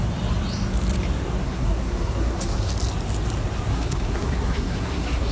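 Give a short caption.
Light rustling and crackling of cucumber vines and leaves being handled, with scattered small clicks over a low steady rumble.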